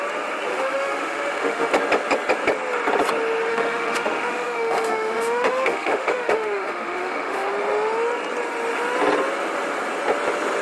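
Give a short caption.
Car cabin noise while driving: the engine and road running steadily, with the engine note drifting up and down. Scattered light clicks are heard over it.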